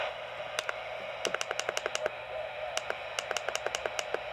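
CB radio receiver hiss from the speaker, with a run of quick clicks as the channel selector is stepped through the channels. The clicks come faster in the second half.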